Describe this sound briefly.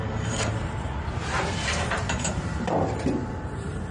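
A handful of short knocks and light clinks.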